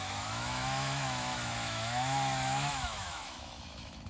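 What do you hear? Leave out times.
Gas chainsaw revving as it cuts into dead hackberry wood, its engine speed rising and falling under load in two bouts.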